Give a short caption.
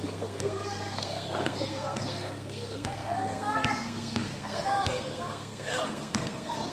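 Players and onlookers talking and calling out across an outdoor court, with scattered thuds of a ball striking the concrete.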